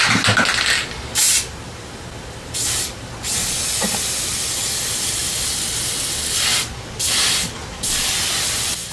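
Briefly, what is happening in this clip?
Aerosol can of Rust-Oleum flat brown spray paint hissing in several bursts: a couple of short ones.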